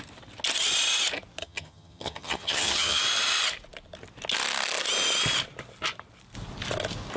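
Cordless 24V XTR driver running in three short bursts of about a second each, with a high whine over the whir, as it backs out the three bolts holding the plastic housing on the mower's brushed DC motor. Light knocks of the housing being handled follow near the end.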